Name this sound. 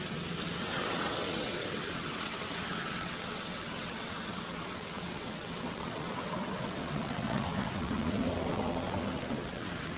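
vehicle engine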